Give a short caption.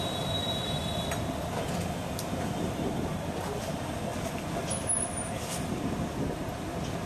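Aloo patties shallow-frying in oil on a large flat iron tawa, the oil sizzling under a steady low rumble, with a few faint clicks.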